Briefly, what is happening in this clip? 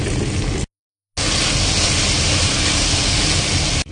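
Ghee and oil frying in a pot, with chopped onion sizzling and a spatula stirring and tapping against the pot. The sound comes in short clips cut apart by sudden silences.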